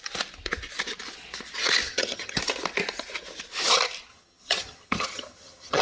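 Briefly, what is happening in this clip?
Small cardboard boxes being handled by hand: irregular rustling, sliding and light tapping as they are picked up and set down.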